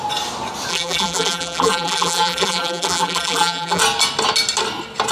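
Toyota Highlander rear brake rotor being turned by hand with its drum-in-hat rubbing on the parking brake shoes: repeated metallic scrapes with a ringing tone, and many small clicks. The shoes are being adjusted out against the drum.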